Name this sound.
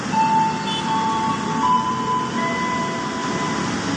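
train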